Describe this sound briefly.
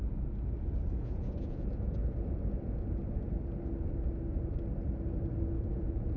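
A car driving on a rough road: a steady engine drone over heavy low road rumble, with a couple of short knocks.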